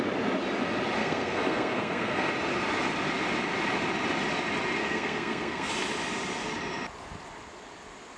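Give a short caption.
Container freight train rolling past on the near track: a loud, steady rumble of wagons and wheels on the rails.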